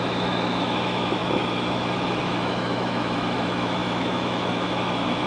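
Steady low electrical hum with an even hiss over it, from aquarium equipment running.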